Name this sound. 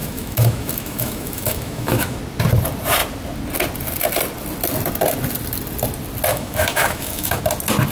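scissors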